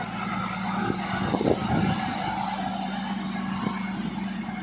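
Tata Hitachi crawler excavator's diesel engine running under load as the machine tracks up onto a trailer, getting louder after about a second, with a few clanks from the steel tracks about one and a half to two seconds in.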